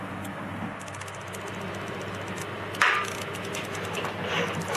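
Handling noise from parts inside a PM2.5 air sampler's cabinet: one sharp knock about three seconds in and a few lighter clatters over a steady low hum.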